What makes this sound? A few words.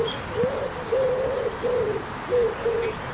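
pigeon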